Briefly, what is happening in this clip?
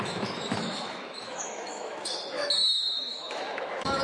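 Live basketball game in a school gym: the ball bouncing on the hardwood floor, sneakers squeaking, and players' and spectators' voices, with the echo of a large hall.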